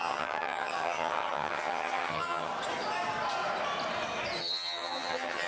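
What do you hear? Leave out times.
A basketball being dribbled and bouncing on a hardwood court in a large gym, under the constant chatter of a crowd of spectators.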